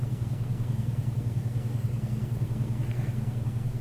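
Room tone: a steady low hum with no other sound beyond a faint tick about three seconds in.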